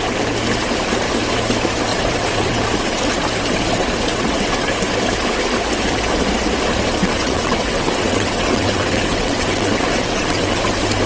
The burn beside the old water mill, part of the Croft House Museum, Dunrossness, Shetland Islands, U - The burn by the old watermill
This is the sound of the small burn that runs past the restored Watermill near the Croft House Museum. In Shetland many people at one time had access to a small watermill, where they could grind down grains using the power of the water in the vicinity. Water was diverted into the mill via a series of stone waterways, and diverted away again when not in use, in order to preserve the paddles inside. There is an old Shetland superstition which involved throwing a ball of yarn into an old watermill on Halloween in order to hear the voice of one's future husband - [taken from the Tobar an Dualchais site: On Halloween a girl would take a ball of wirsit [worsted yarn] to an old watermill and throw it down the lum [chimney]. She would wind the ball back up and as it reached the end she would ask, "Wha haad's my clew [ball of wool] end?" Then she would hear the voice of her future husband speaking.]
Shetland Islands, UK, 1 August, ~13:00